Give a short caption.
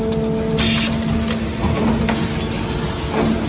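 Automated machining line for engine bearing shells running.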